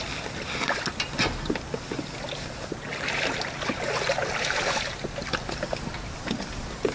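Metal clanks and clicks from a boat trailer's bow winch and fittings being handled in shallow water, with water sloshing; the loudest clank comes about one and a half seconds in.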